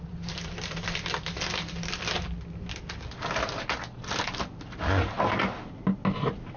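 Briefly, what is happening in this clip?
Paper and a clear plastic sheet rustling and crinkling in irregular bursts as they are handled and folded.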